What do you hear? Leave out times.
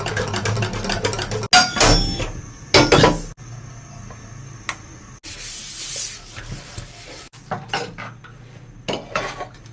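Kitchen sounds in several short cuts. A steel balloon whisk clicks rapidly against a glass bowl as batter is beaten. Later comes a steady hiss of thin batter cooking in a hot nonstick frying pan, with several sharp knocks of utensils and bowl against the pan and stove.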